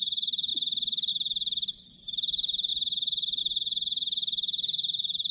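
A night animal calling with a continuous, rapid, high-pitched trill that breaks off briefly about two seconds in.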